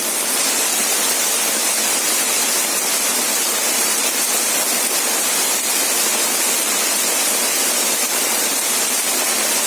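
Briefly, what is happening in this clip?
Heavy rain mixed with hail pelting down on the street, pavement and terrace tables: a loud, dense, unbroken rush of noise with no let-up.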